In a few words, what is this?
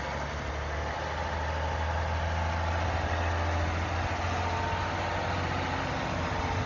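truck engine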